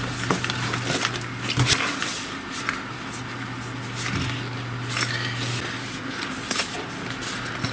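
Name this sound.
bubble wrap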